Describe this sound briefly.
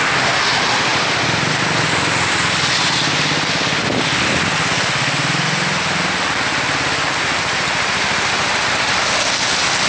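Swollen, fast-flowing floodwater rushing and churning down a concrete urban channel in heavy rain, a loud, steady rush. A low engine hum from passing traffic rises and fades now and then.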